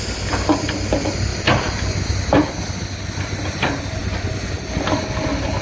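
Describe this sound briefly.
Long-reach Kobelco hydraulic excavator's diesel engine running steadily, with hydraulic hiss and scattered sharp clanks from the working machine.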